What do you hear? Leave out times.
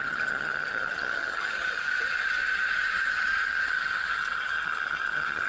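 Underwater sound picked up by a diver's camera: a steady, unbroken high hum over a hiss of water and bubbles.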